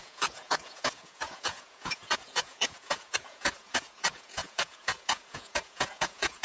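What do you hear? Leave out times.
Toporsib 'Plotnik No. 2' carpenter's axe cutting hemp rope on a wooden block, cut after cut.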